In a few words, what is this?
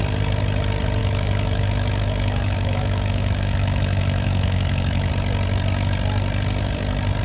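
tractor engine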